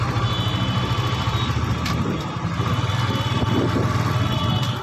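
Motorcycle engine running steadily at cruising speed, with a constant low hum under a steady rush of wind and road noise.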